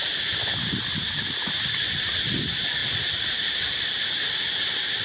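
Steady high-pitched chorus of insects droning without a break, with a few soft low rustles.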